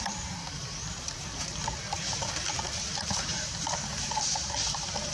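Outdoor ambience: a steady high-pitched hiss, with two sharp clicks about three seconds apart and scattered faint short chirps.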